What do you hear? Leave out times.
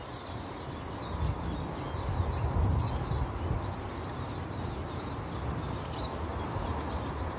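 Small garden birds chirping and twittering continuously around the feeders.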